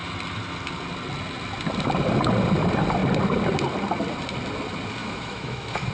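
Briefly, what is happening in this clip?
Scuba regulator exhalations underwater.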